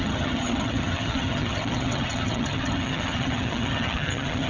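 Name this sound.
dump truck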